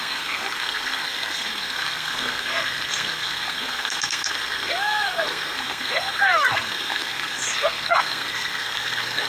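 Steady rushing of running water, with a quick run of four sharp clicks about four seconds in. Several short, high calls rise and fall in pitch at intervals.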